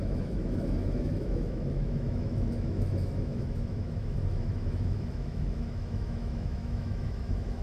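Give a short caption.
A SkyTrain car running along its guideway, heard from inside: a steady rumble of the wheels on the rails and the running gear that carries on unbroken.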